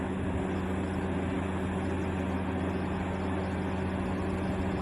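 Diesel engine of a large Caterpillar hydraulic excavator running steadily, an even low drone that holds one pitch.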